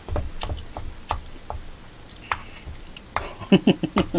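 A spoon clicking and scraping against a bowl of jajang noodles as it stirs them, with a few soft thumps, then a man chuckling in quick repeated bursts from a little past three seconds in.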